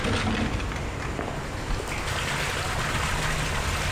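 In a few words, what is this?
fountain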